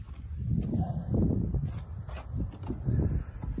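Irregular low rumble of outdoor handling noise on a phone microphone, with a single sharp knock just before the end.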